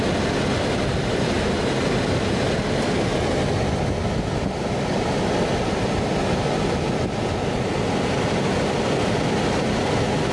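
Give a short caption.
Electric passenger train passing through a level crossing, a steady rush and rumble of wheels on rail, heard from inside a car.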